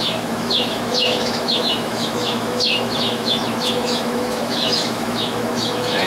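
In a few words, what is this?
bird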